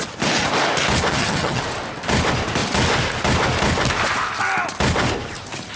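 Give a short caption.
A handgun shootout: repeated pistol shots fired at uneven intervals, each with a short echo off the street.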